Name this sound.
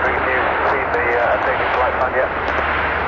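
turboprop aircraft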